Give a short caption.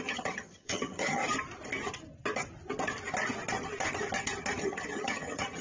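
Steel ladle stirring liquid in a stainless-steel pot, making a rapid, continuous run of clinks and scrapes against the metal.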